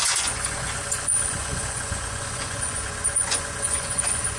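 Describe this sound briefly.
Kubota tracked combine harvester's diesel engine running steadily.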